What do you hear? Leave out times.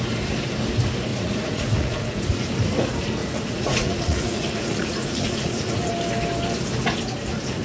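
Close-up wet mouth sounds of chewing rambutan flesh.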